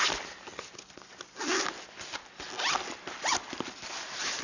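Zipper on a Garmin extra-large ice fishing sonar bag being zipped closed in about five short pulls.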